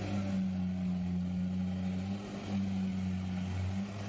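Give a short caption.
Kubota rice combine harvester's diesel engine running steadily under load, a loud even hum, as the machine works through soft mud in which it is getting bogged.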